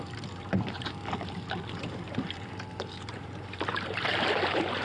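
Sea water sloshing and lapping against a small boat's hull on open water. A sharp knock comes about half a second in, and a louder wash of water swells about three and a half seconds in and fades again.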